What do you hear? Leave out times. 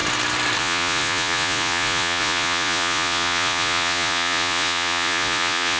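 Ultralight aircraft's pusher engine and propeller running at low throttle while lining up.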